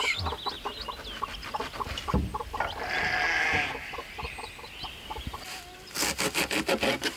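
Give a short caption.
A broody bantam hen clucking to her young chicks, with the chicks peeping in high chirps.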